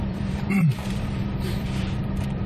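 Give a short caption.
Hyundai Avante MD's 1.6-litre GDI four-cylinder idling at a standstill, a steady low hum heard inside the cabin.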